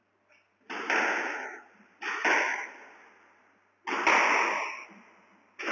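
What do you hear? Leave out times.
Squash ball being hit back and forth.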